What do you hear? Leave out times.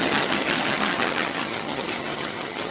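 A train running along the tracks, a steady rumble with wheels clattering over the rail joints.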